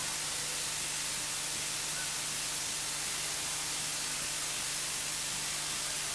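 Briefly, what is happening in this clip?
Steady hiss of static with a low electrical hum, the noise floor of the recording.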